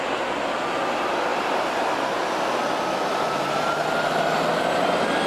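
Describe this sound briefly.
Articulated city bus driving past on a wet street: tyre hiss and engine noise swell as it approaches. A thin whine rises slowly.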